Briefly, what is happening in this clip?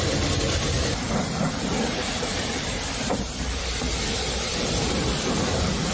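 High-pressure car-wash wand spraying a steady jet of water against a car's body panels, a constant hiss and splatter.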